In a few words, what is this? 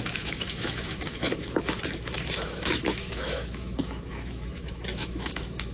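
wrapping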